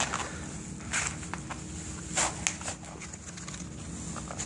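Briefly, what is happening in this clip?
Hands handling a sneaker and clothing: irregular rustling and scuffing.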